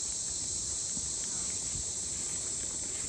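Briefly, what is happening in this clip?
Steady high-pitched insect chorus.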